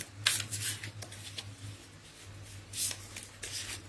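Tarot cards being shuffled and handled, a few short rustling strokes, over a steady low hum.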